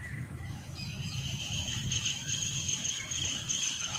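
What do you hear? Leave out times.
Outdoor ambience under a low rumble.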